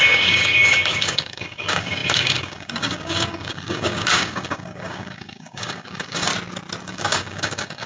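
Large scissors snipping the sharp tips off date palm leaves, with the stiff leaves rustling in the hand; a scattering of sharp snips, the loudest about four seconds in.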